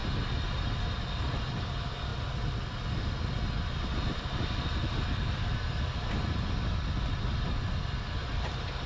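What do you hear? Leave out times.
Small fishing boat's engine running steadily under the deck work, with faint clicks and knocks here and there.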